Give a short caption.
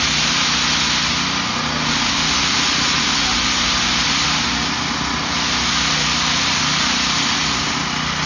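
Small petrol engines of concrete poker vibrators running steadily at high speed, with other site machinery of a concrete pour behind them.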